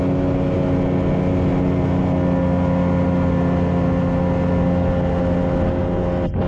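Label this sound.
outboard motor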